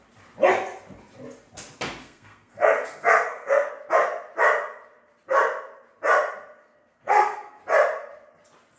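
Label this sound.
dog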